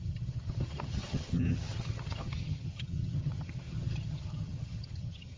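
People eating from a metal pot: faint scattered clicks of utensils and chewing, with a contented 'mmm' about one and a half seconds in, over a low steady rumble.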